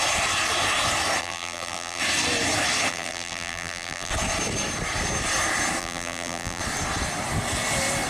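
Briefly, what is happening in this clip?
Twin rear-mounted turbofan engines of a Bombardier Challenger business jet running at taxi power, a steady jet whine and hiss.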